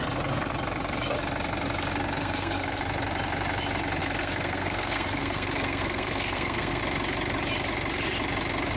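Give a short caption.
Mahindra Yuvo 575 tractor's four-cylinder diesel engine running steadily while it drives an Aambal straw baler from its PTO through paddy straw, the baler's machinery adding to the engine sound.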